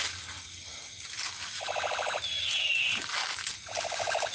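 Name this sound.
wail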